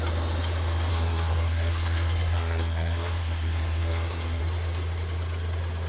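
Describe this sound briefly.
Small crawler bulldozer's diesel engine running under load as it pushes dirt, a steady low drone.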